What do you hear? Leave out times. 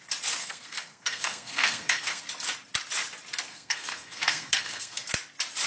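Wooden handloom clattering as it is worked by hand: a rapid, uneven run of knocks and clacks from the batten and shuttle.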